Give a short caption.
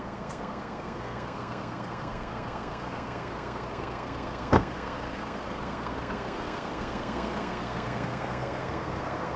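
A truck's engine running steadily.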